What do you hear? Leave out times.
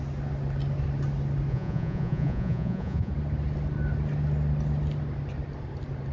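Diesel-electric locomotives, a 93 class and an NR class, running light engine at low speed.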